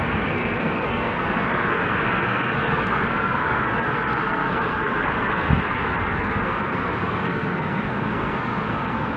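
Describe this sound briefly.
DB class 442 Talent 2 electric multiple unit rolling slowly along the platform track, a steady running and rolling noise.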